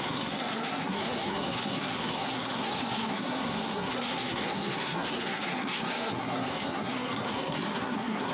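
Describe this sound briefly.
A steady machine noise with a low hum, even in level throughout, like a small engine or blower running.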